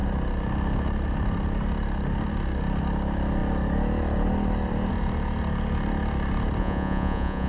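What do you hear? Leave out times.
A single-cylinder dual-sport motorcycle engine running under way, its pitch rising and falling a few times with the throttle.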